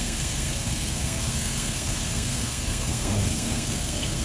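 Water spray from the moving arm of a Ryko Radius HT touchless car wash hitting the van, a steady hiss heard from inside the cabin over a low rumble.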